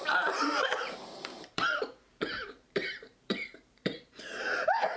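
A woman coughing and gagging in disgust: a drawn-out heave, then about five short sharp coughs roughly half a second apart, then another long rising heave near the end.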